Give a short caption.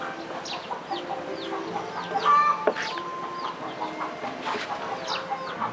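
Birds calling.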